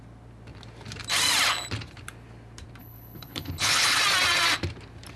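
Cordless drill-driver running in two short bursts, a brief one about one and a half seconds in and a longer one around four seconds, its motor whine rising and falling in pitch.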